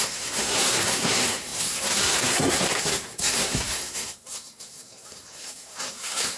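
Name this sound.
fabric rustling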